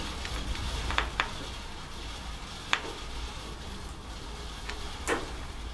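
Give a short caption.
Rain falling and dripping off a roof edge: a steady hiss over a low rumble.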